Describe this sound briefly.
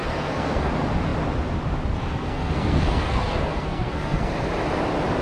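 Small waves breaking and washing up a shingle beach, a steady surf noise that swells and eases, with wind buffeting the microphone.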